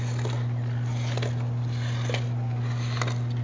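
Slalom skis scraping and carving on hard-packed snow, a short crisp hiss at each turn about once a second, over a loud steady low hum.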